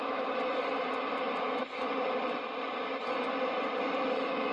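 Amstrad CB 901 27 MHz CB radio giving out steady, loud static from its speaker as its channel selector is turned from channel to channel, with a brief dip about two seconds in.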